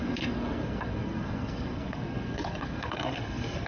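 Scattered sharp clicks and taps, irregular rather than a walking rhythm: a few near the start, a quick cluster about two and a half to three seconds in, and one more near the end, over a steady low outdoor background.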